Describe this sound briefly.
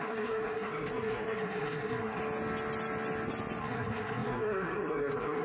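Outboard motor running steadily at speed while towing, a loud, constant engine note that dips slightly now and then.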